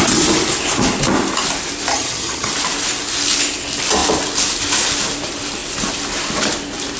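An air fryer being handled and lifted out of its cardboard box: rustling and scraping of cardboard and plastic wrap, with a few sharp knocks in the first second and a half and another about four seconds in.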